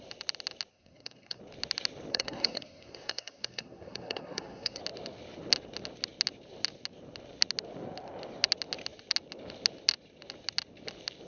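Skis turning through soft snow, with a swelling swish every second or two, over a steady run of sharp clicks and ticks.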